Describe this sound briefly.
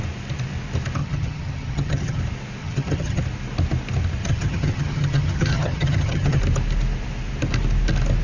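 Computer keyboard typing in irregular bursts of key clicks as names and a password are entered into a form, over a steady low hum.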